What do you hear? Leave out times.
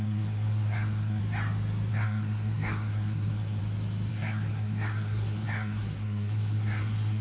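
A dog barking repeatedly, about a dozen short barks at uneven intervals, over a steady low hum.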